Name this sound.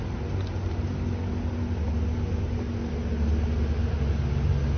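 traffic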